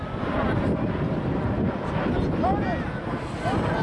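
Scattered distant shouts and calls from coaches and spectators around the field, over a steady low wind rumble on the microphone.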